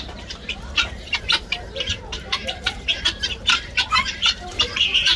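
Helmeted guineafowl calling: a string of short, harsh notes, several a second.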